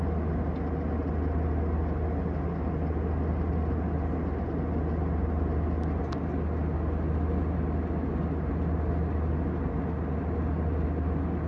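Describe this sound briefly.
Jet airliner cabin noise in cruise: the steady low drone of the turbofan engines and the airflow past the fuselage, heard inside the cabin at a window seat.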